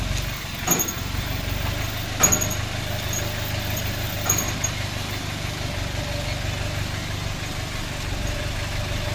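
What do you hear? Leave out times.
Engine of a slow-moving vehicle running at low revs.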